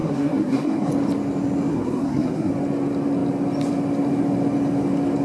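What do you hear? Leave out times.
Steady low hum of a cruise ship's machinery.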